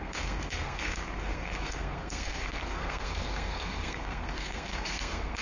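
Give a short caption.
Protective plastic film being peeled off a new OPPO Reno5 smartphone by hand: faint crackling of the film with a handful of sharp clicks and taps as fingers work at its edges.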